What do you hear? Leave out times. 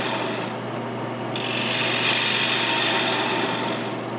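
A turning tool cuts into a mahogany blank spinning on a wood lathe, hollowing its centre, over the lathe's steady hum. The cuts come as repeated hissing passes.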